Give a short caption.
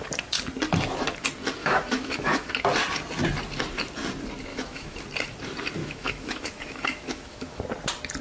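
Close-miked chewing and biting of rice mixed with fried chicken.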